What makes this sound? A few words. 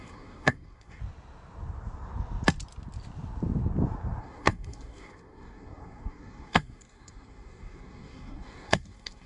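sledgehammer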